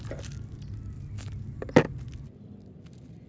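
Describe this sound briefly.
Black plastic wrapping and packing tape being cut and peeled open by hand: crinkling and crackling plastic with scattered tearing and sharp snaps, three of them much louder than the rest.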